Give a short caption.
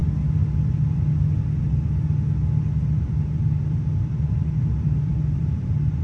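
Steady low rumble of airliner cabin noise in flight, from the engines and the airflow over the fuselage, with a faint steady hum above it.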